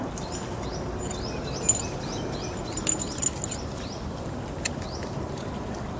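Birds chirping, a quick run of short downward chirps repeated several times a second, over a steady outdoor background hum.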